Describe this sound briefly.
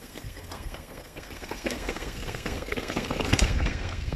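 Mountain bike riding down a rough trail: the bike rattling and knocking over roots and rocks.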